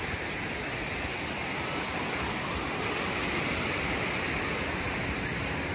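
Ocean surf: small waves breaking and washing up the beach in a steady, unbroken rush.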